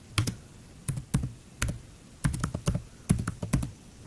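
Typing on a computer keyboard: about a dozen separate keystrokes at an uneven pace, stopping a little before four seconds in.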